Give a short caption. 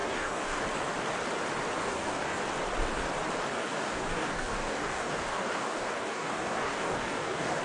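River water rushing and babbling steadily.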